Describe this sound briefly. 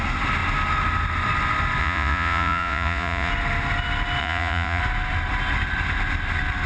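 Onboard sound of a Zero S ZF9 electric motorcycle at racing speed: the electric motor's whine slides up and down in pitch as the bike speeds up and slows, over heavy wind rush on the microphone and tyre rumble.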